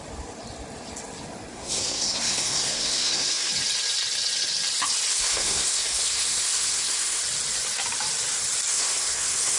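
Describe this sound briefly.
Pad thai noodles, bean sprouts and meat sizzling in a hot wok, stirred with a metal ladle that clicks and scrapes against the pan.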